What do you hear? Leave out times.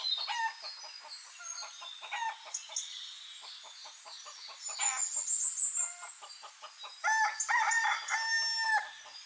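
Hens clucking on and off.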